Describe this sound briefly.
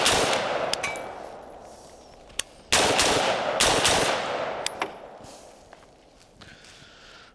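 Daniel Defense DDM4 V7 AR-15-style rifle fired as two shots.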